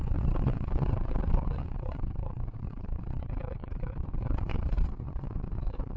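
Rally car engine working hard, heard from inside the cabin, over the rumble and rattle of driving on a loose gravel track, with a sharp knock about four and a half seconds in. The recording is loud and distorted.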